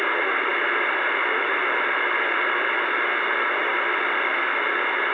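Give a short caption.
Steady static hiss from a Uniden Bearcat CB radio receiving channel 28 on AM, with no voice on the channel.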